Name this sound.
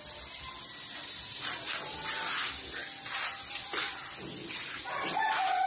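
rooster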